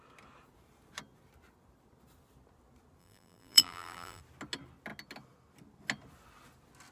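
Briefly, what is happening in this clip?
Wrench working the nut on a Jeep Cherokee XJ's sway bar link: irregular metal clicks, clinks and short scrapes.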